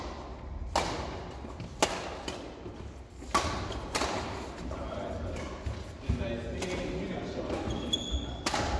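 Badminton racket strings striking a shuttlecock in a doubles rally, sharp hits coming at uneven intervals about a second apart, echoing in a large sports hall.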